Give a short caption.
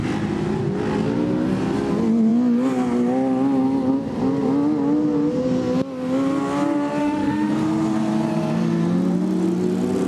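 Engines of several racing ride-on lawn mowers, revving up and down together, each pitch rising and falling repeatedly as the riders work the throttle.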